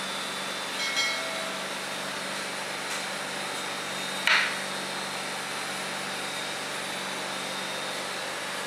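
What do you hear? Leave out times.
A steady mechanical hum of shop machinery.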